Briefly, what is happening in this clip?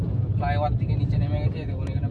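Steady engine and road rumble heard from inside a moving Suzuki car's cabin, with short faint horn toots from surrounding traffic.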